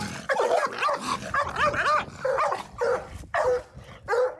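Coonhound barking rapidly at a raccoon in a live trap, about two barks a second, each bark rising and falling in pitch.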